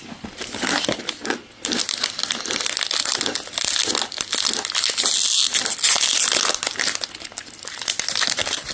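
A foil-lined plastic snack wrapper crinkling and tearing as it is pulled open by hand: a dense, rapid crackle that grows louder in the middle and eases off near the end.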